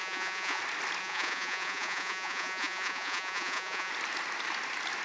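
Steady applause from a large audience of many people clapping.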